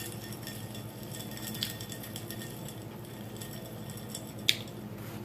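Two light clinks from a stemmed glass of iced drink as it is lifted and sipped, about three seconds apart, over a steady low hum.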